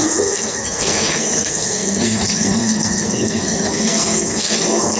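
A steady watery hiss with a low hum underneath, a few faint ticks and a brief louder surge near the end.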